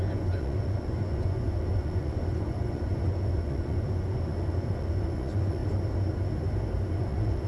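Steady in-flight cockpit noise of a Bombardier Challenger 350 business jet on approach: a deep, even rumble of airflow and engines with a faint, steady high whine over it.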